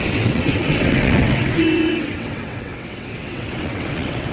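A road vehicle passing on a rain-wet road, its tyre hiss swelling and then fading, with a brief horn toot about two seconds in.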